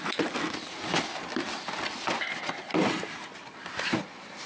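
Handling noise: a series of irregular sharp clicks and knocks with a light rustle, about seven in all, from the camera and the cardboard compressor box being moved about.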